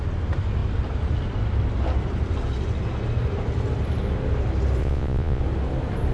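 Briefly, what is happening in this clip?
A steady deep rumble with faint held tones above it, a low drone with no distinct strokes or events.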